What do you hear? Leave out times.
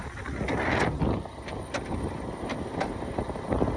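Heavy trucks' diesel engines running.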